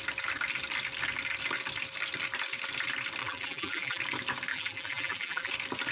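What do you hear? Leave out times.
Battered hake pieces sizzling and crackling in very hot frying oil in a pan: a steady, dense spatter of small pops.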